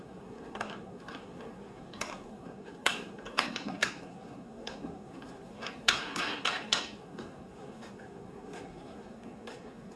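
Hard plastic clicking and tapping as a Kydex cheek rest is handled and fitted onto a Savage Accustock rifle stock. The clicks are irregular, with a quick cluster about five and a half to six and a half seconds in.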